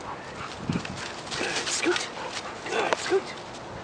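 A dog giving several short, pitched whines and yelps, over the crackle and scuffle of paws and feet on dry fallen leaves.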